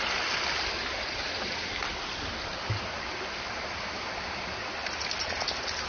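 A small, shallow woodland stream flowing over stones and around boulders, a steady burble of water. Near the end comes a run of crackling clicks, and then the sound breaks off abruptly.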